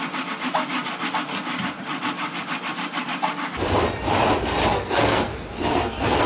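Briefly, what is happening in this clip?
Venetian blind being raised by its cord in quick hand-over-hand pulls.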